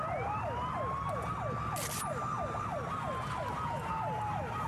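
Police car sirens during a pursuit: a fast yelp, about four falling sweeps a second, sounding together with a slow wail that rises and then sinks gradually. Engine and road rumble lie beneath.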